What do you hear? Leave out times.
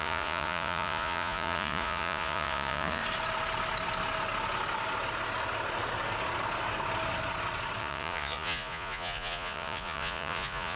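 Heavy diesel truck engine idling steadily.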